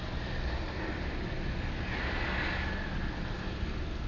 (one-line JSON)
{"title": "頭城鎮史館, Toucheng Township - Small towns", "date": "2014-07-07 10:26:00", "description": "Very hot weather, Traffic Sound", "latitude": "24.86", "longitude": "121.82", "altitude": "10", "timezone": "Asia/Taipei"}